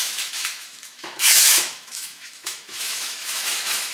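Clear sticky tape being pulled off the roll and wound around a bouquet's binding point, with cellophane rustling. One short, loud rasp about one and a half seconds in.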